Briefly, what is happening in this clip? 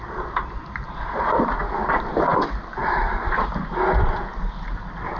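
Footsteps and scrambling on limestone rock with camera handling noise.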